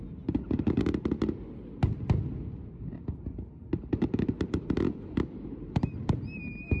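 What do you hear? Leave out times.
Aerial fireworks display.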